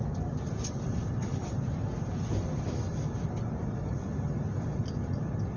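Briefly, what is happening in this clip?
Hanshin 9300 series electric train running, a steady low rumble of wheels on rails.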